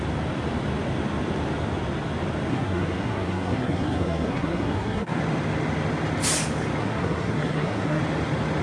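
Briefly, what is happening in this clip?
Semi-truck diesel engine running steadily.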